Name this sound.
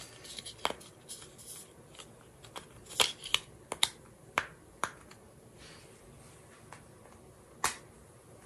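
plastic packaging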